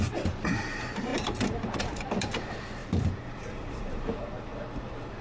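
Scattered knocks and clicks of disassembled sink drain pipe pieces being handled, with a louder knock about three seconds in.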